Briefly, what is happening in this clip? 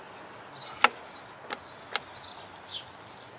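A few sharp metallic clicks from a spanner wrench and drive chain as the chain tension is set on the Ducati's single-sided swingarm rear hub.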